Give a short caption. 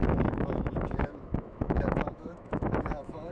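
Wind buffeting the camera microphone in irregular gusts from the motion of an open golf cart, with a man's voice heard now and then through it.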